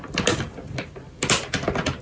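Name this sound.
guinea pig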